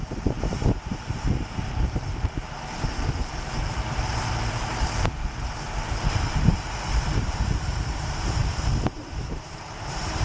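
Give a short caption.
Cotton harvesting machinery running: a steady engine drone whose level swells and dips a few times.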